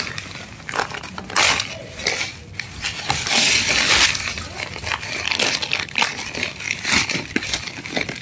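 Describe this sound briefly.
Black plastic nursery bag crinkling and tearing in irregular rustles as it is peeled off a plant's root ball by hand.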